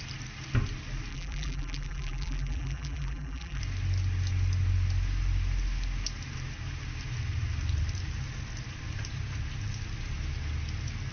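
Lumpia-wrapped sweet potato rolls (kamote turon) deep-frying in a pan of hot oil, sizzling steadily with small crackles. A low rumble under the sizzle swells in the middle, and a single knock sounds about half a second in.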